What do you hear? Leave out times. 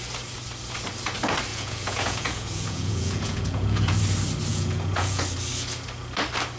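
Whiteboard eraser wiping across the board in strokes, a soft rubbing hiss, with scattered clicks and knocks.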